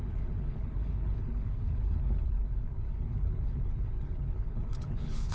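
Steady low rumble of a car driving at moderate speed, heard from inside the cabin: engine and tyre noise. A short burst of clicking comes near the end.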